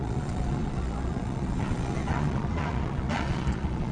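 Steady outdoor background noise with faint, distant voices briefly in the middle.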